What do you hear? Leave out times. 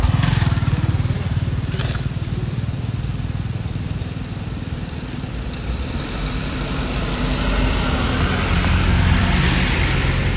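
A motor vehicle engine running past.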